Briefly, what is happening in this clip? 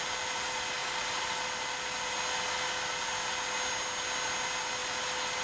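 Bob's E3 desktop CNC router running steadily, its spindle motor giving a high whine over a constant rushing hiss as the V-bit carves star shapes into wood.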